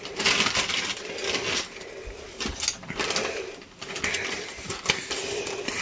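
Clear plastic zip-lock bag being pulled open and handled, its plastic crinkling and rustling in uneven bursts.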